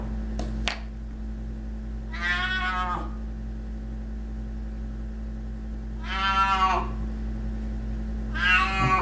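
Cat meowing three times, each call about a second long and spaced a few seconds apart.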